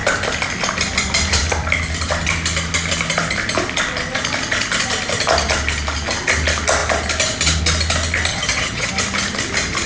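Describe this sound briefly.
Wire balloon whisk beating eggs and crème fraîche in a ceramic bowl: a rapid, steady clicking and scraping of the wires against the bowl.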